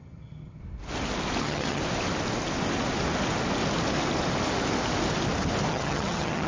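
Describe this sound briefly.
A faint low hum.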